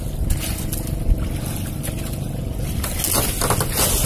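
Outrigger fishing boat's engine running steadily under way, a low even hum, with a few light knocks near the end.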